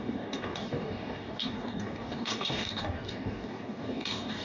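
Eating at a table: a spoon and tableware clinking and tapping now and then, about half a dozen short, sharp clicks over a faint steady background.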